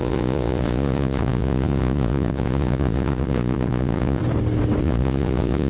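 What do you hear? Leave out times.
KTM 1290 Super Adventure S V-twin engine accelerating and backing off, its pitch climbing through the revs and dropping again several times.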